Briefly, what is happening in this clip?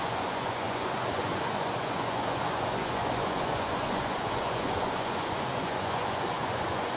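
Steady rush of river water pouring through a mill pond dam and churning white below it.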